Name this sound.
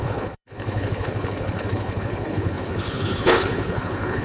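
vehicle engine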